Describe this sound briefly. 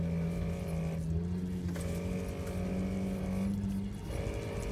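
Off-road 4x4's engine pulling under load on a rough trail.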